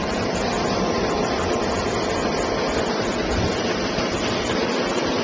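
Pentair WhisperFlow 1.5-horsepower single-speed pool pump running: a steady, pretty noisy rush of motor and water with a faint steady hum.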